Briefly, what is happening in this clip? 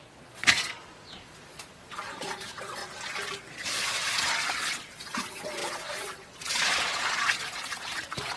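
A knife knocking sharply on a wooden chopping block as lemongrass stalks are sliced.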